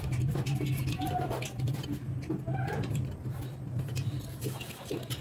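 Small clicks and scrapes of a test lead's connector being pushed and worked at a fridge compressor's terminal pins without seating, over a steady low hum.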